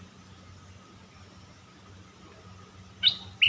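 A caged decoy bulbul is mostly quiet, then gives one short call about three seconds in. Right after it comes a quick run of harsh, chattering notes that sweep in pitch, lasting to the end.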